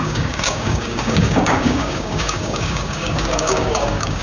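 Scattered light clicks and knocks of hand tools and a compression tester being handled on a bare engine, as the gauge is moved between spark-plug holes.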